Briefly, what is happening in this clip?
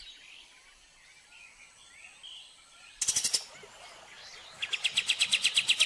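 A kapas tembak singing.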